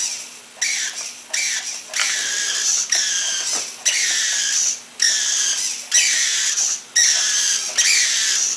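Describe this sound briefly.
Throttle servo of a Traxxas nitro R/C truck whirring as it swings the throttle linkage back and forth between forward and reverse.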